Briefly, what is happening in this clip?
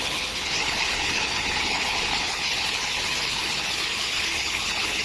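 Band sawmill's blade sawing lengthwise through a log, with the saw's motor running under it: a loud, steady whine and rush that hardly changes.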